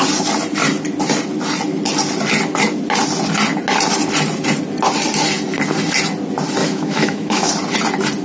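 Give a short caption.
Wooden spatula stirring halved raw karonda berries with spices and jaggery in a ceramic bowl, with irregular clicks and scrapes as it knocks against the bowl.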